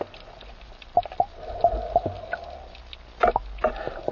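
Heard underwater: a speargun shot and the knocks and clicks of its steel shaft with a speared parrotfish struggling on it. A string of sharp clicks, the loudest about three and a half seconds in.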